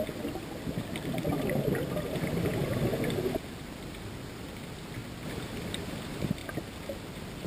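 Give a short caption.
Muffled underwater ambience.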